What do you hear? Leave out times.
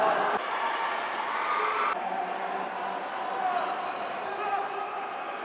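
Sepak takraw rally: sharp knocks of the ball being kicked and struck back and forth, over voices calling and shouting throughout.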